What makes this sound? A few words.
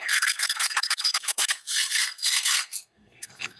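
metal rasping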